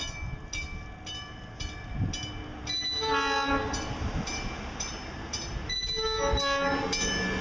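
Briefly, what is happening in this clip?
Horn of a South Shore Line Nippon Sharyo electric multiple-unit car sounding a series of long and short blasts as the train approaches.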